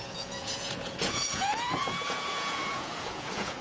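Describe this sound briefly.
A kayak slides down a wet concrete launch ramp with a rising squeal.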